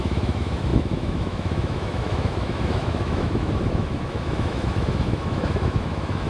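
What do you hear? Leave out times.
A vehicle driving on a rough road, with heavy wind noise on the microphone and frequent small knocks and rattles.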